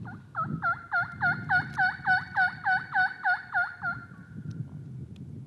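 Turkey call sounding a run of about a dozen hen yelps, loud and evenly spaced at about three a second, tailing off in a fading held note about four and a half seconds in.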